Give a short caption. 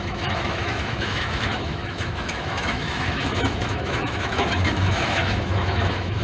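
Freight train of boxcars rolling past at close range: a steady rumble and clatter of steel wheels on the rails.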